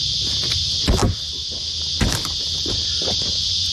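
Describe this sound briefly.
Insects in the bush keep up a steady high-pitched drone.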